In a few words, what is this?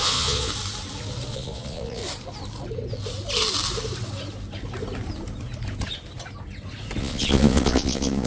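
pigeon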